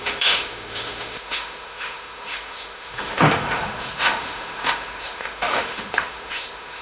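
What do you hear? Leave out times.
Irregular knocks and metallic clinks, as of tools and materials being handled, in clusters with pauses between.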